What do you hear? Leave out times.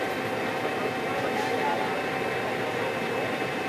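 Steady hum of an idling vehicle engine with faint, indistinct voices of people nearby.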